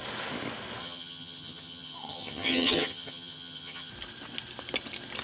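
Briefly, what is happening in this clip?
Close-miked eating of spaghetti in red sauce: wet chewing and mouth clicks throughout.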